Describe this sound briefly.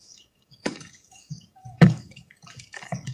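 Hands squeezing and kneading lumps of red dirt in water.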